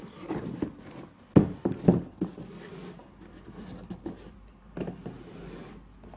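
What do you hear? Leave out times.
Hands handling a pair of Nike Cortez sneakers, the uppers rubbing and rustling against the fingers.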